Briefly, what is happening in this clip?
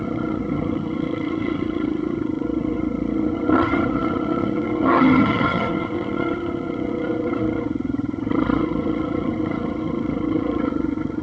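Single-cylinder 250 cc dual-sport motorcycle running at low speed on a rough dirt trail, heard from on the bike.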